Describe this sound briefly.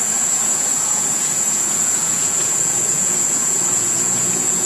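Steady high-pitched insect drone of crickets or cicadas in the forest.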